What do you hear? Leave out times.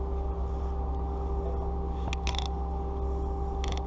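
Canal narrowboat's engine running at a steady low drone as the boat passes.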